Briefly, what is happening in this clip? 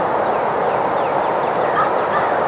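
A flock of waterbirds calling over a river: a dense, continuous chorus of short honking and cawing calls.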